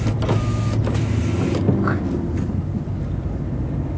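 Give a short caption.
Steady low drone of a car being driven, heard inside the cabin: engine and road noise, with scattered light clicks and a few brief faint chirps over it.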